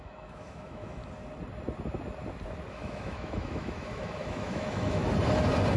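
Electric locomotive hauling a freight train, approaching and getting steadily louder as it rolls up to pass close by, with a steady whine from the locomotive that grows strong near the end.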